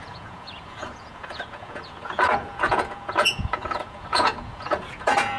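Sheet-metal blade guard of a radial arm saw being worked loose and taken off: a quiet start, then a string of sharp metal clanks and knocks from about two seconds in, the last one ringing briefly.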